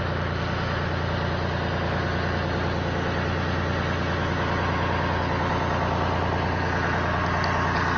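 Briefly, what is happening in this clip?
The crane's engine running steadily at idle: a low, even drone that holds throughout.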